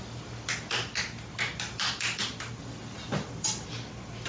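A run of sharp, irregular clicks and taps, about a dozen, starting about half a second in, over a low steady hum.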